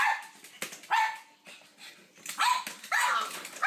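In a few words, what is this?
dog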